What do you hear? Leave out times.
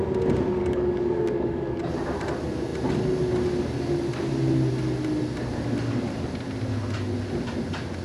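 Running noise heard inside a 115 series electric train as it slows for a station: the motor and gear whine falls steadily in pitch and the sound gets gradually quieter, over a constant rumble with clicks from the wheels on the track.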